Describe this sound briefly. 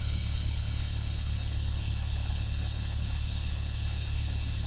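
Steady low electrical hum, like mains hum.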